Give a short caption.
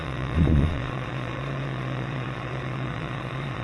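A steady low mechanical hum over an even hiss, unchanging throughout.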